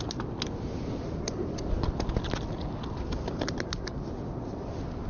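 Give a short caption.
A quick, irregular run of light clicks and taps: handling noise as hands work a microfiber towel and a just-landed corbina on the wooden pier deck, over a steady low background noise.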